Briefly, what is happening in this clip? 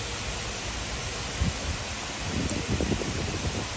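Wind gusting through the treetops and buffeting the microphone.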